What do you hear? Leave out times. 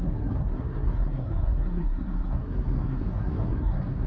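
Car driving at motorway speed: steady road and tyre noise with a low engine hum.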